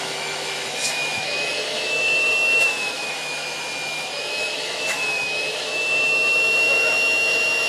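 WD Convac 900 AL90E ESD-safe service vacuum cleaner running at full suction: a steady loud motor whine over airflow rush. The pitch rises and dips slightly as the hose end is handled.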